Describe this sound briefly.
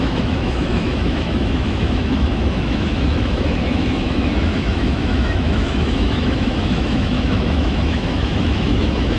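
Union Pacific freight cars rolling past at speed, a steady rumble with wheels clattering over the rail joints.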